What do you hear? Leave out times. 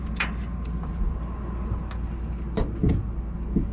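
Hands working inside an open desktop PC case: scattered sharp clicks and knocks of plastic and metal parts as the stock CPU cooler is worked loose.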